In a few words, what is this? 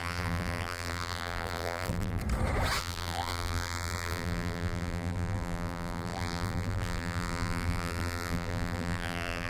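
RC truck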